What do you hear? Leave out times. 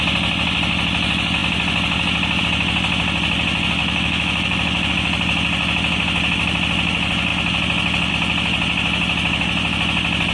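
Small hydraulic water-well drilling rig running steadily under load while drilling: a constant engine drone.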